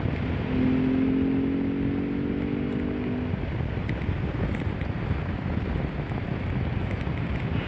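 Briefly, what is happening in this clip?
Bajaj Pulsar RS200 single-cylinder motorcycle running at road speed, with wind rushing over the microphone.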